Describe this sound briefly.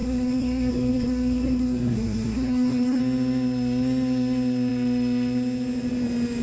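Disco Pro multirotor drone's electric motors and propellers whining steadily, heard close up from the camera on board.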